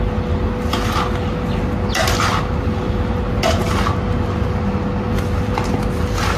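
A few light knocks and clicks of a utensil against a metal vessel while spices are mixed for pickle, the sharpest about two seconds in, over a faint steady hum.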